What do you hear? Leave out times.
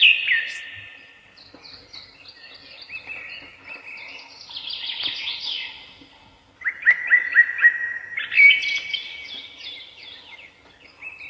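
Songbirds singing.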